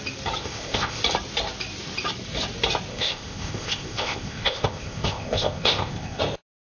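Metal spatula scraping and clanking against a stainless steel wok, stir-frying fried rice with a steady sizzle, about three strokes a second. The sound stops abruptly near the end.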